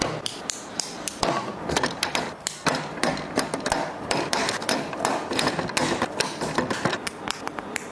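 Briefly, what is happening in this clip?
Plastic Lego bricks clicking and snapping together as pieces are pressed onto a baseplate and into the build, close to the microphone.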